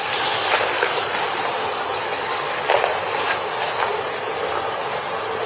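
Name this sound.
forest ambience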